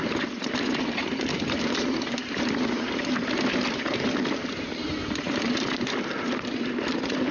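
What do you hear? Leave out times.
Mountain bike riding fast down a dirt singletrack: the tyres rolling over dirt and rocks, with steady rattling and clinking from the bike.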